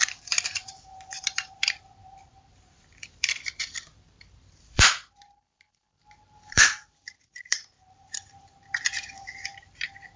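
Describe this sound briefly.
Small screwdriver prying at the seam of a PTC relay's casing: light scraping and clicking, with four loud, sharp snaps as the case is forced open.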